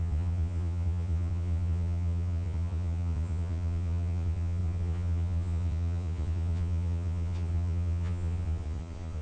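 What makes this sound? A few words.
vehicle engine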